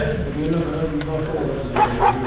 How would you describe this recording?
Des hommes discutent dans un café et des ouvriers travaillent le métal avec un marteau dans un atelier de ferronnerie. Son enregistré par Chahine et Loubna.